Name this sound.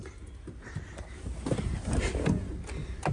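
car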